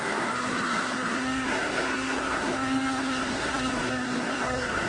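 A Honda Civic sedan's engine is held at steady high revs during a burnout while its spinning tyres squeal, the pitch holding even throughout.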